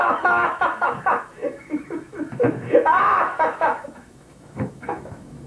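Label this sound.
laughter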